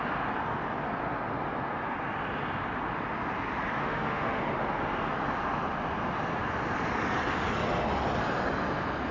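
Aircraft engines running on an airfield: a steady rushing drone that grows a little louder and brighter about seven and a half seconds in.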